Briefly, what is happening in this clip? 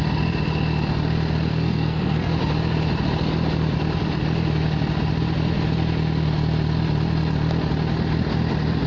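2015 Kawasaki Z1000's inline-four engine idling steadily through an aftermarket SC Project exhaust, with an even low note.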